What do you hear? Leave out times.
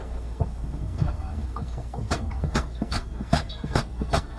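Raw purple Jayoung potato being pushed down a plastic julienne slicer's blade, shredding into a stainless steel bowl.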